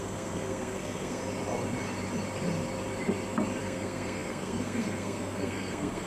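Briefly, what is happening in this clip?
Tropical insects, crickets or cicadas, keep up a steady, faint, high-pitched drone.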